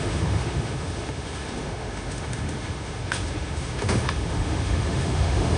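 A low, uneven rumble, with one sharp click about three seconds in and a few lighter ticks a second later.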